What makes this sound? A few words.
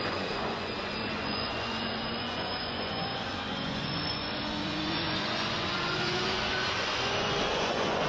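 aircraft engine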